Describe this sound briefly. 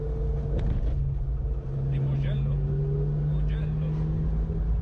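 Ferrari engine and road noise heard from inside the moving car's cabin: a steady low rumble.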